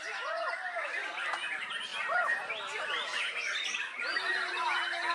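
Young white-rumped shama (murai batu) singing a dense, unbroken run of quick, varied whistles and chirps.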